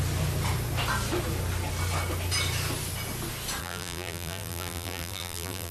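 Outdoor market street ambience: a low rumble that fades out about two and a half seconds in, with scattered short clicks and knocks.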